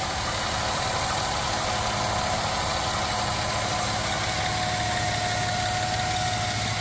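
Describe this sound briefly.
2019 Cummins ISX12N 11.9-litre CNG engine idling steadily. A whining tone over the engine wavers up and down in pitch.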